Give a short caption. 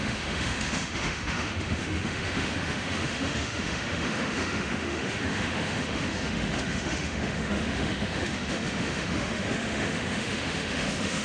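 Freight cars of a slow manifest train rolling past at close range: a mix of boxcars, covered hoppers and tank cars. Their steel wheels give a loud, steady rumble and clatter on the rails.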